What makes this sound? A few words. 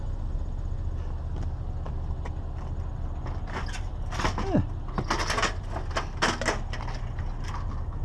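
satellite dish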